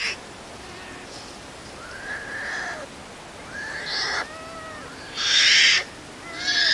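Newborn black bear cubs crying and squalling in the den: a series of high, wavering cries, the last two loudest and harshest. This cry is typical of cubs that are cold or hungry and not in a position to nurse.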